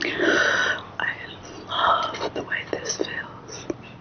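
A woman whispering close to the microphone, in short breathy phrases with a few sharp clicks between them.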